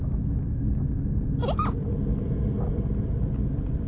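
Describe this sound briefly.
Deep, steady rumbling drone. Four brief sharp high sounds cut through it.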